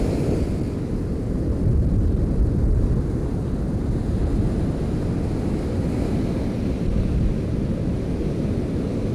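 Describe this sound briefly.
Surf breaking and washing up a sandy beach, a steady rush that swells now and then as waves come in, with wind buffeting the microphone.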